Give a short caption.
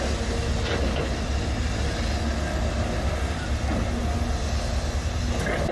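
Diesel engine of a Cat hydraulic excavator running steadily as it digs and loads a dump truck.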